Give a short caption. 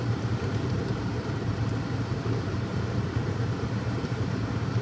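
Steady low hum with a rushing noise over it, even in level throughout.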